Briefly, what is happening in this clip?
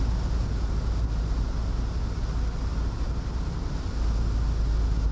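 A car driving along a country road: steady road and tyre noise over a deep rumble, with no sudden events.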